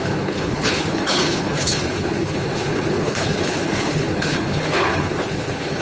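A few short knocks and clatters of kitchen items being handled and set down on a counter, the loudest about four and a half seconds in, over a steady low hum.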